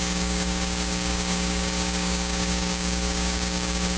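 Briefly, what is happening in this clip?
Steady electrical mains hum, a low drone with a stack of overtones, over constant hiss. It does not change at all.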